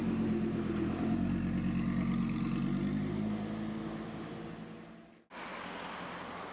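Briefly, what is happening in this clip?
Maserati GranTurismo MC Stradale's V8 accelerating away.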